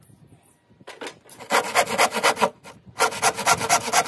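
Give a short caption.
Hand saw crosscutting a pine floorboard with quick, even back-and-forth strokes.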